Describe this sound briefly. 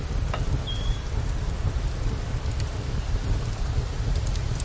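Open wood fire crackling under cooking pots: scattered sharp pops over a steady hiss and low rumble.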